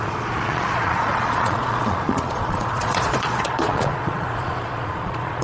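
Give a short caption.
Knocks, clicks and taps from handling the open cockpit and airframe of a MiniMax ultralight.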